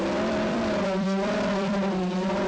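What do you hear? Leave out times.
Small FPV racing quadcopter's motors and propellers whining, recorded by its onboard camera. The pitch rises and falls constantly with the throttle, over a steady lower tone.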